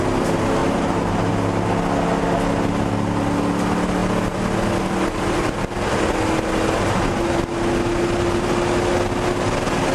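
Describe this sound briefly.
1999 Ford Mustang GT's 4.6-litre V8 heard from inside the cabin at track speed, its pitch climbing and dropping again and again as the throttle goes on and off through the corners, over steady road and wind noise.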